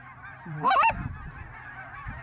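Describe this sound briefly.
A large flock of geese calling overhead, a steady din of many overlapping honks. Three louder, rising calls stand out.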